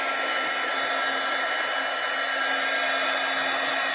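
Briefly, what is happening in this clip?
Embossing heat gun running, a steady rushing blow with a low hum, as it melts embossing powder on a swatch card.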